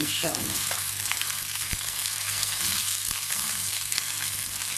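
Chunks of raw beef sizzling steadily in hot oil in a non-stick karahi as they brown, turned with a silicone spatula, with a few light knocks against the pan.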